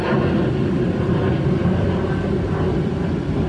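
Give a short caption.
Boeing 737-800's CFM56 jet engines passing overhead as a steady, deep rumble that slowly fades as the airliner moves away.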